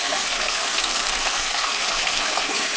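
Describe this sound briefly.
Small stream flowing: a steady, even rush of running water that does not change.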